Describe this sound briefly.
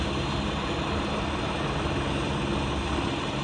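Steady engine hum of vehicles and traffic.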